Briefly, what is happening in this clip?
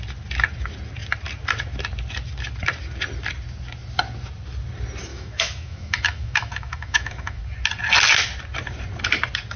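Small metal parts clicking and rattling as bolts are threaded by hand to mount a chain case saver against an ATV engine case.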